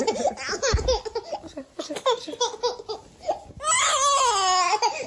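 Baby boy crying and fussing in short, choppy cries, then a longer wavering wail about three and a half seconds in. A low thump about half a second in.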